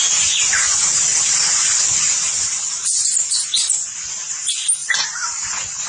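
Baby macaque giving short, shrill squeaks in quick clusters about three seconds in and again around five seconds, the distress calls of an infant being weaned. A steady high hiss runs underneath in the first half.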